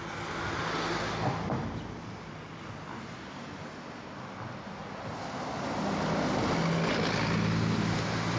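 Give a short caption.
Road traffic.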